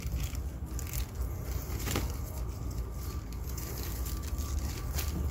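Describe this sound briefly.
Lop-eared rabbit chewing and tearing basil leaves, a run of small crisp crunching clicks, with rustling in straw bedding.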